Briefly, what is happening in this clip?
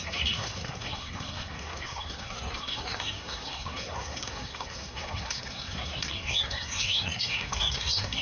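Scaly-breasted munias (spice finches) giving faint, short high chirps, scattered and coming in small flurries now and then.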